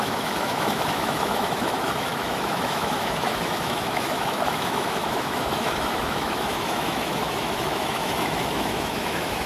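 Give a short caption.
Shallow rocky river rushing over and around boulders: a steady, unbroken wash of running water heard right beside the rapids.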